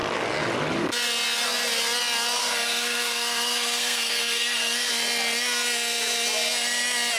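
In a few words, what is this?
chainsaw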